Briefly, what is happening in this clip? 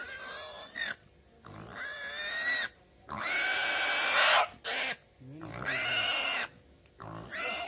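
A young pig squealing in distress while held down for castration.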